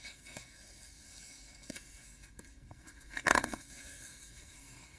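A picture book's page being turned by hand: one short papery swish about three and a half seconds in, with faint room tone and a couple of soft ticks around it.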